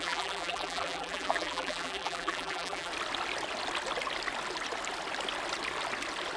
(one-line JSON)
{"title": "Simmerath, Deutschland - Bachplätschern / brook rippling", "date": "2014-02-22 12:00:00", "description": "Auf einer Wanderung über die Dreiborner Hochebene habe ich hier dem durch den Wald plätschernden Bach kurz das Mikrophon (Zoom H1) hingehalten.\nOn a hike through the Dreiborner plateau I showed the microphone to a little Brook through the forest.", "latitude": "50.55", "longitude": "6.36", "timezone": "Europe/Berlin"}